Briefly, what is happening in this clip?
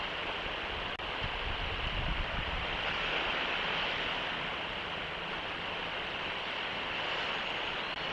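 Steady hiss of surf below a sea-cliff nest, with wind rumbling on the microphone at times during the first two-thirds.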